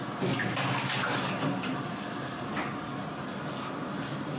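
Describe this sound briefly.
Handheld shower head spraying water over a small child in an inflatable tub.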